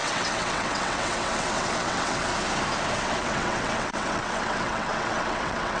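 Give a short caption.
A burning truck.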